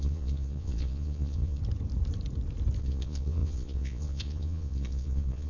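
Firewood burning in a fireplace: many small, irregular crackles and pops over a low, steady rumble.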